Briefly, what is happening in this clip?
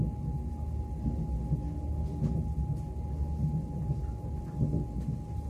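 Interior running noise of an MCC Lastochka (Siemens Desiro ES2G) electric train at speed: a steady low rumble of wheels on rail with a constant thin whine.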